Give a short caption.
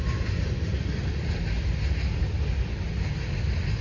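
Freight train's cars rolling past in a loud, steady low rumble on the rails.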